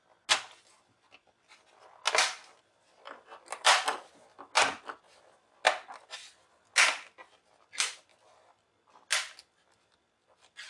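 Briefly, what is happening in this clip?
Plastic bottom cover of an HP notebook snapping onto the chassis as it is pressed down around its edges: more than a dozen sharp plastic clicks, irregularly spaced, as its clips catch one by one.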